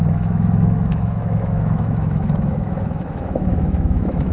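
Golf cart engine running steadily as the cart drives along a gravel track, with a low rumble underneath.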